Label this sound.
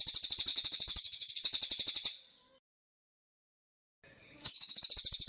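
songbird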